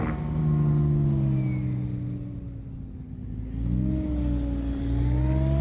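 Electric Align T-Rex 700E DFC RC helicopter in flight: the steady drone of its rotor and motor, a hum whose pitch bends up and down. It fades about halfway through and grows louder again near the end.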